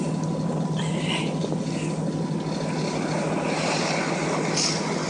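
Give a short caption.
Steady low drone of a ship's machinery, with a rushing noise over it and a faint higher whine.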